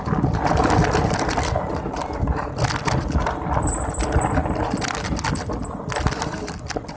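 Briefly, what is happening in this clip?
Wind buffeting a phone microphone on a moving bicycle, with frequent rattling clicks throughout.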